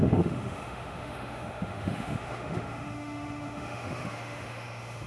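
Diesel engines of the farm tractors and the tracked excavator idling steadily. In the first half-second a last rattle of soil and clods drops into the tractor's steel trolley.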